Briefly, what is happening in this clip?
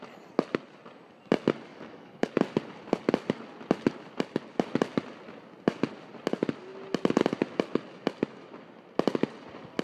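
Aerial fireworks going off in a rapid, irregular barrage of sharp bangs and crackles, many shots in quick succession.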